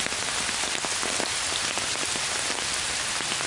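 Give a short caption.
Steady rain falling, with a constant hiss and many separate drops ticking close by. A few faint short whistled calls sound through it.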